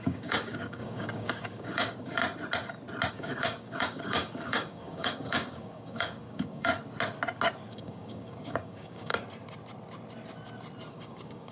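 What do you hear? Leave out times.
Kitchen knife knocking on a wooden chopping board while cutting a carrot, in sharp, separate strokes.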